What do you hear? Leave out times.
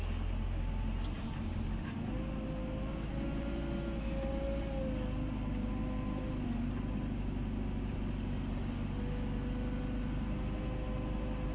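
Doosan DX55 excavator's diesel engine running steadily, heard from inside the cab, with a whine that rises and falls and swells as the arm and bucket swing loads of soil into a dump truck and dig.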